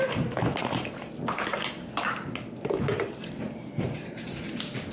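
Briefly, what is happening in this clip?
Irregular clicks and rustling of hands-on food prep: a plastic zipper bag being handled and crinkled, and a spoon tapping and scooping.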